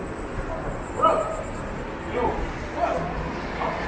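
A dog barking in short, high yaps, four or five times, over the low rumble of city street traffic.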